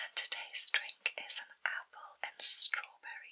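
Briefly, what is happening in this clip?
A woman whispering close to the microphone, with sharp, hissing s-sounds: whispered speech only.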